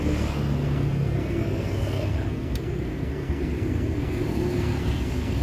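Motor vehicle traffic: an engine running steadily close by, over a continuous street noise.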